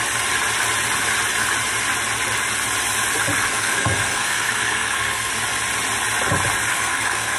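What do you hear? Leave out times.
Seasoned chicken pieces frying in hot oil in a frying pan: a steady, loud sizzle.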